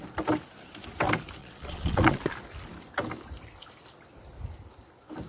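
Fishing net being hauled by hand into a small boat: irregular rustles and knocks as the wet net and its floats are pulled over the side.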